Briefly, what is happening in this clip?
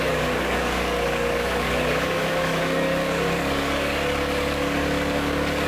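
Polaris RZR Pro XP's twin-cylinder engine idling steadily, freshly started moments before.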